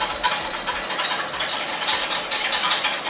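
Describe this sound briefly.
Wire whisk beating whipping cream, lemon juice and milk in a glass bowl, its wires ticking rapidly and evenly against the glass.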